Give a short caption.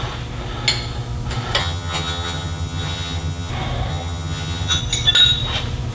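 Scattered metallic clinks, knocks and scrapes of a wrench and hand tools against metal, irregularly spaced, as the starter is being unbolted. A low steady hum runs underneath.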